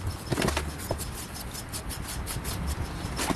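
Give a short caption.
Grooming tool and hands rubbing through a German wirehaired pointer's wiry coat in scratchy strokes, with a few sharper clicks, over a low steady rumble.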